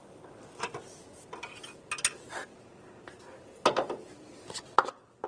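Light plastic clicks and clatters as a power steering fluid reservoir cap is unscrewed and lifted off and a plastic funnel is set into the filler neck. The sharper knocks come about three and a half and four and a half seconds in.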